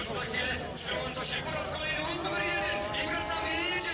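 Stadium announcer talking over the public-address system above crowd hubbub, with speedway motorcycle engines running as the bikes line up at the start gate.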